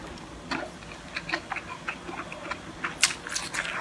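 Close-miked chewing of a mouthful of noodles: soft, wet mouth clicks, irregular, with one sharper click about three seconds in.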